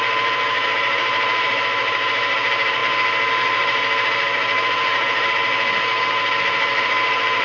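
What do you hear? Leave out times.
Janome CXL301 computerised sewing machine's motor winding a bobbin at full speed.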